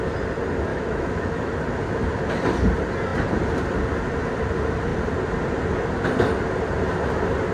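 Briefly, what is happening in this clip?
Kawasaki R62 subway train running through a tunnel, heard from inside the front car: a steady rumble of wheels on rail with a constant hum and scattered clicks.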